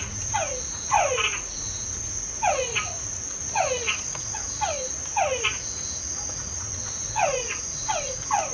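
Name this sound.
frog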